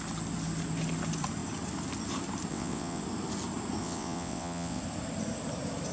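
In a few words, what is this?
engine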